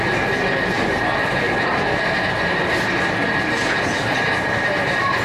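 Coal forge running under forced air: a steady roar of the blown fire, with a steady high whine running through it. No hammer strikes yet.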